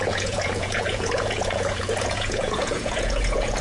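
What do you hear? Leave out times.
Water left in the tub of an LG front-loading washer that won't drain, running steadily out of the opened drain tube into a plastic bowl.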